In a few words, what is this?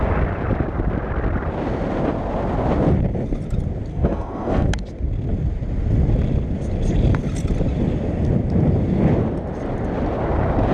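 wind noise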